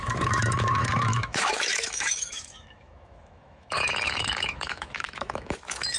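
A bottle rolling and clattering down concrete steps, then, after a short gap, a soda bottle smashing on the steps with a sudden burst of clinking shards and fizzing that dies away over a few seconds.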